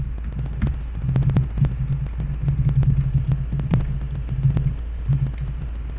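Typing on a computer keyboard: irregular key clicks with dull low thuds, over a steady low hum.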